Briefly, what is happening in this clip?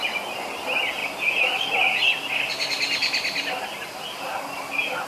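Robin singing at dawn: a long run of short, high chirping phrases repeated one after another.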